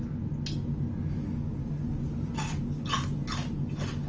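Chewing and biting of braised chicken, with a few short wet clicks and smacks clustered around two and a half to three and a half seconds in, over a steady low hum.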